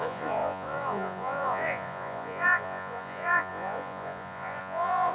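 Scattered shouts and calls from players and spectators across a lacrosse field, heard at a distance, with louder calls about two and a half seconds in, about three and a half seconds in and near the end.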